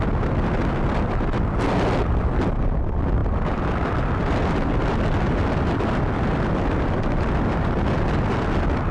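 Loud, steady rush of wind over the microphone of a camera mounted on a hang glider's upright in flight, with a stronger gust about one and a half seconds in.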